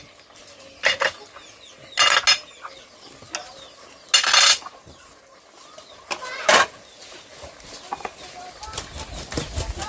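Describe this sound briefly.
Pots and kitchen utensils clanking sharply several times.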